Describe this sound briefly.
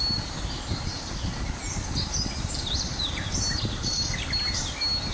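Several birds chirping and calling, with a few runs of rapid, evenly repeated high notes, over a steady low rumble.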